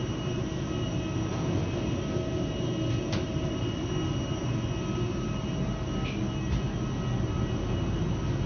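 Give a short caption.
Steady, loud airliner cabin noise: the low rumble of the jet engines and air system.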